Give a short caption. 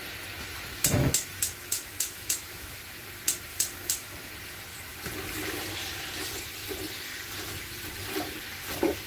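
Sliced onions sizzling steadily in oil in a metal pot over a high flame, the first stage of frying them toward golden brown.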